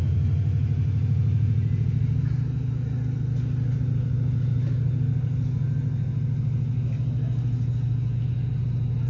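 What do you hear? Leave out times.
Class 68 diesel locomotive working a passenger train, its engine giving a loud, steady deep rumble, with a faint high whine rising slowly in pitch.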